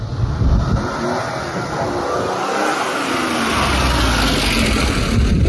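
A 1993 Daihatsu Hijet kei truck drives past, its small 660 cc three-cylinder engine and tyres growing louder as it nears and closest about four and a half to five and a half seconds in. A couple of low rumbles come and go along the way.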